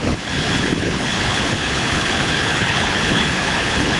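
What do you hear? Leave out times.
City street traffic noise with wind on the microphone.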